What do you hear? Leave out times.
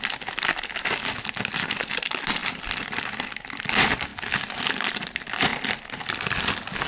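Thin clear plastic bag crinkling as hands handle it and tear it open at the side.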